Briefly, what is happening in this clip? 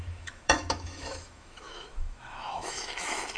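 A person slurping ramyeon noodles off chopsticks.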